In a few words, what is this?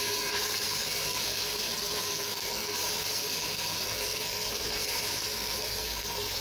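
frying food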